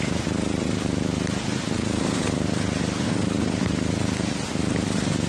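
House cat purring right at the microphone, a steady low rumble that swells and eases with each breath, about every second and a half.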